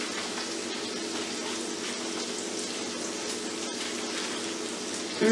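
Steady crackling sizzle of food frying in a pan on the stove. About five and a half seconds in, a short, pitched voice sound cuts in briefly.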